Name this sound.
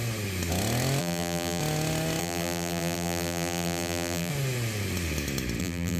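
brush cutter engine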